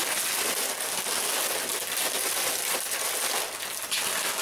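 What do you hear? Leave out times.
Gift wrapping paper rustling and crackling as it is pulled off a large cardboard box and crumpled into a ball.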